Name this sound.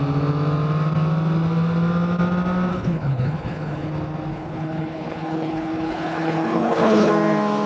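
motorcycle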